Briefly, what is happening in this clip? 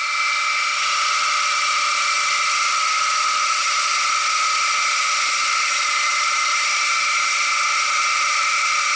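Vertical milling machine spindle running an 11 mm end mill as it cuts small cutouts in a metal mounting plate: a steady high whine with a hiss of cutting.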